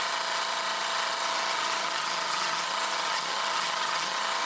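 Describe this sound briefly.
Loader tractor's engine running steadily at an even speed, close by.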